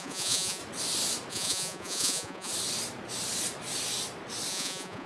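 Foam sponge brush stroked back and forth across taped watercolor paper: about ten soft, even brushing strokes, two a second, stopping shortly before the end.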